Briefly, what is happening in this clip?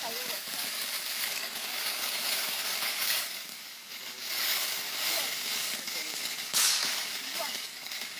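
Ground fountain firework spraying sparks with a steady hiss.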